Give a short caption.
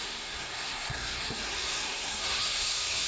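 Oxy-fuel cutting torch hissing steadily as it cuts through a steel truck chassis rail.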